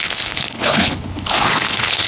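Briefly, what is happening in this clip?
Snow fizz slime, a slime loaded with fake plastic snow, being squeezed and kneaded by hand.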